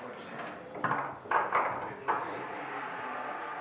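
Indistinct background chatter of people talking, with a few short knocks in between.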